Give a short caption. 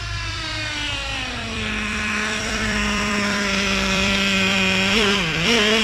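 Traxxas Revo 3.3 RC truck's small two-stroke nitro engine running hard.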